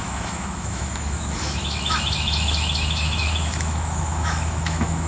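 A domestic fowl gives a rapid rattling call of about seven notes a second, starting about one and a half seconds in and lasting under two seconds, over a steady low rumble.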